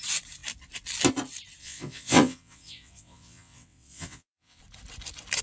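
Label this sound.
knife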